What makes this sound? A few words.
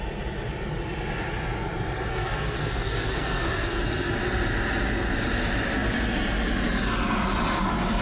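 aircraft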